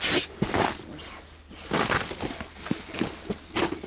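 Several short rustling and scuffing bursts with small knocks, close to the microphone, from people shifting and handling gear on foam mats beside the ice hole while a fish is reeled up, over a steady low hum.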